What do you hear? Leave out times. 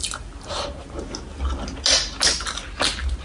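Close-miked eating sounds: braised crab shells being cracked and pulled apart by hand and chewed, making many sharp clicks and crunches.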